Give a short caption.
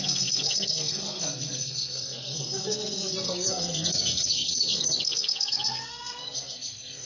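Caged European goldfinches singing in repeated bouts of rapid, high twittering trills, with short lulls between.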